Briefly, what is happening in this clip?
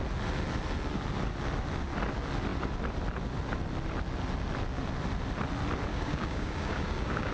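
Heavy wind rumble on the microphone in flight, with a paramotor's engine and propeller running steadily underneath, its pitch shifting slightly now and then.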